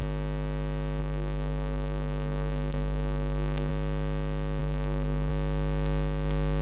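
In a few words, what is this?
electrical hum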